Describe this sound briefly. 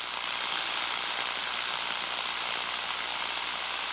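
Nuisance corona heard through an Ultraprobe 2000 ultrasonic detector.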